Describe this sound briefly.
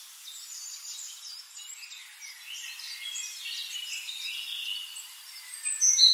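Several songbirds singing and chirping together, a dense run of short high phrases and whistles.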